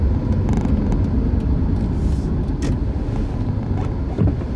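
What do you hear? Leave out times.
A car driving, heard from inside the cabin: steady low engine and road rumble.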